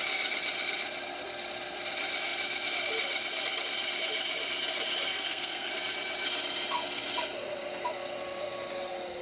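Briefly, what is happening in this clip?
Bandsaw running and cutting a curve through a thick walnut glue-up: a steady motor hum under the hiss of the blade in the wood.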